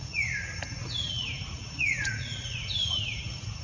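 Baby monkey giving five high, squealing calls, each falling sharply in pitch and lasting under half a second, the loudest about two seconds in.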